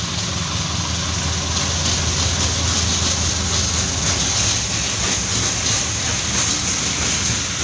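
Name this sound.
freight train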